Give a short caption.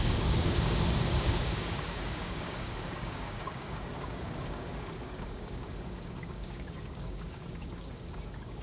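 Car-wash water spraying and running down the windshield, heard from inside the car.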